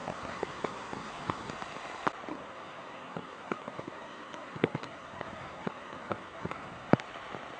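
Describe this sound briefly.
Steady rain falling on wet concrete pavement and barriers: an even hiss with many sharp individual drips and splats.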